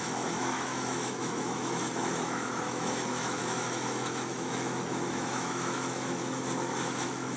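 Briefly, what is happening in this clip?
Heavy tree-service equipment engines running steadily: the grapple crane truck and wood chipper at work.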